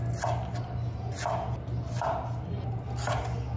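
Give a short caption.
Chef's knife chopping onion and bell peppers on a thick wooden cutting board.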